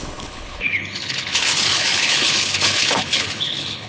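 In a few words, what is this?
aluminium foil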